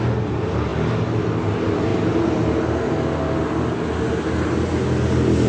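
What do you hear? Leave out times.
A pack of Thunder Bomber stock cars racing on a dirt oval, their engines running together in a steady drone.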